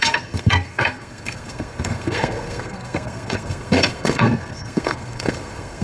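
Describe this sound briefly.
Two steel pry bars knocking and scraping against a steel wheel rim while prying a tire bead over the rim edge.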